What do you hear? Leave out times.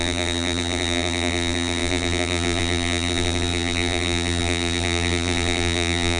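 F-35B's Pratt & Whitney F135 turbofan running at low taxi power as the jet moves along the carrier flight deck: steady, loud jet noise with a constant high whine on top.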